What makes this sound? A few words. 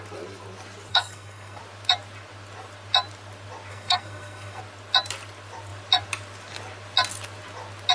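clock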